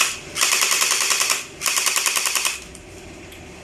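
Electric gel blaster (battery-powered hydrogel pistol) fired in full-auto bursts with no gel balls loaded: a rapid, even mechanical clatter of its motor-driven firing mechanism. Three bursts, the first ending just after the start, the other two about a second each, stopping a little before three seconds in.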